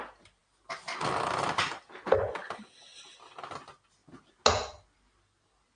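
Steel-tip darts striking a bristle dartboard: two sharp thuds about two and a half seconds apart, with softer handling and movement noise between the throws.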